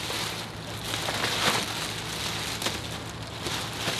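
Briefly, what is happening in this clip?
Thin plastic bagging and expandable-foam packing being pulled apart and handled: continuous dense crinkling and rustling of plastic sheeting, full of small crackles.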